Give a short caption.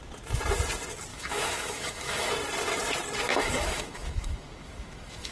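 Matchstick heads igniting one after another along a chain of matches: a faint fizzing crackle that comes and goes.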